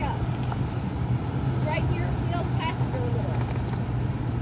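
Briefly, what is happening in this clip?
Lexus GX460's V8 engine running low and steady as the SUV crawls slowly over rock ledges, with a few short, faint high chirps scattered over it.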